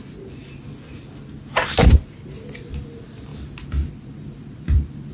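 A paperback picture book being closed and turned over: a sharp thud about one and a half seconds in, then two softer knocks about a second apart.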